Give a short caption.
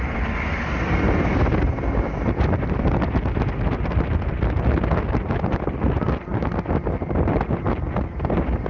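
Wind buffeting the microphone of a moving motorcycle, gusting unevenly over the steady rumble of its engine and the road.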